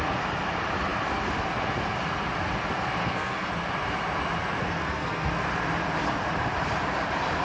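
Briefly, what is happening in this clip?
MTR M-Train electric multiple unit running through a tunnel: a steady rumble of wheels and running gear, with a faint wavering drone coming and going.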